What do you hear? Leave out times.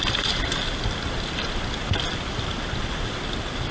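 Shallow rocky creek running steadily.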